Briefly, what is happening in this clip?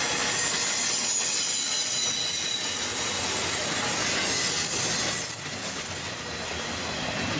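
Double-stack intermodal freight train's well cars rolling past, steel wheels rumbling on the rails with a thin, high wheel squeal that fades and returns.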